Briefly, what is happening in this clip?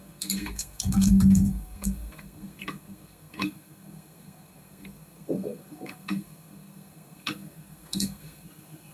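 Scattered clicks of a computer mouse and keyboard.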